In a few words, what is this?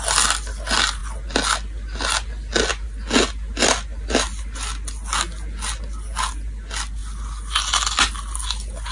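chewing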